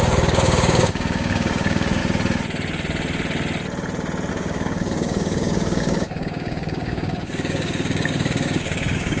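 Small single-cylinder petrol engine of a wooden fishing boat running steadily under way. Its tone shifts abruptly several times.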